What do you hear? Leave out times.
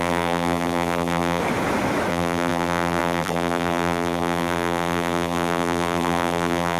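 River water rushing over a rock pile and small rapids, a steady rush.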